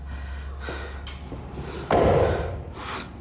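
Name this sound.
impact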